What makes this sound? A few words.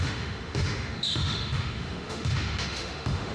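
basketball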